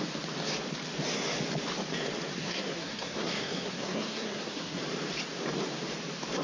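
Footsteps on a muddy dirt trail and timber steps, a scattering of soft irregular treads, over a steady background hiss.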